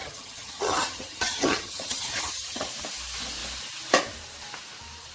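Chicken kothu parotta frying in a large aluminium pan, sizzling as a metal spoon stirs and scrapes through it. There are several short scraping strokes and a sharp knock of the spoon on the pan about four seconds in.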